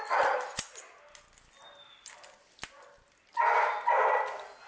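Airedale terrier barking: a bark at the start, another just after it, and two more close together about three and a half seconds in. Sharp clicks of kitchen shears snipping through raw chicken backs fall between the barks.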